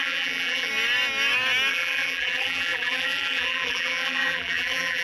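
Snowmobile engine under way, its pitch rising and falling several times as the throttle is opened and eased off, then dipping briefly near the end before climbing again.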